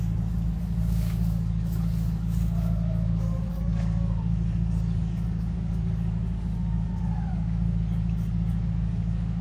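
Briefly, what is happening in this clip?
Steady low drone of a neighbour's motor-driven equipment running. Faint falling wails rise above it a few times.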